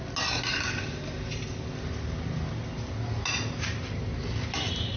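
Perforated stainless-steel skimmer clinking and scraping against a stainless-steel pan while stirring fried rice. There are three sharp clinks: about half a second in, about three and a half seconds in, and near the end, with a short stretch of scraping after the first.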